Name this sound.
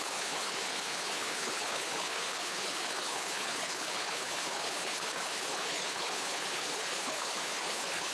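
stream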